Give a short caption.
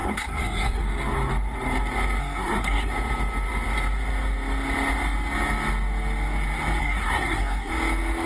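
Race car engine heard from inside the cockpit, pulling hard with its pitch climbing.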